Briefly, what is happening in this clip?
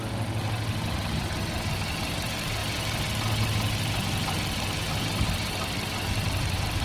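FAW Oley's 1.5-litre naturally aspirated 16-valve DOHC inline-four idling steadily with the hood open.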